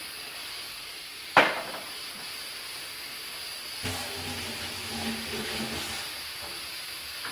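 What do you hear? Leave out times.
Chicken pieces frying in an aluminium pot, giving a steady sizzle.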